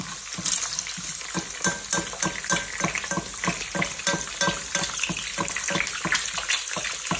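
Eggs frying in oil left over from frying bacon, the hot fat crackling and popping steadily with many small spits as a spatula works in the pan to baste them.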